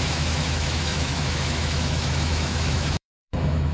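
Beef liver and onions frying in a wok, a steady sizzle over a low steady hum. The sound cuts off abruptly about two and a half seconds in, then only the low hum returns, with less hiss.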